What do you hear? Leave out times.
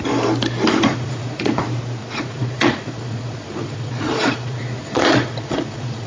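Plastic LEGO brick stands set down on a tabletop one after another: several sharp clicks and knocks.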